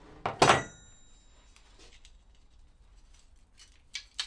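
Rusty steel parts of an Andre Hartford friction damper being handled on a workbench: a metal disc is put down with one loud clank about half a second in that rings briefly, followed by lighter clinks and scraping as the arms and washers are moved, and two sharper knocks near the end.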